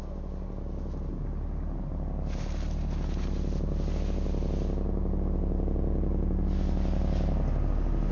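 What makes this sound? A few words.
sound effect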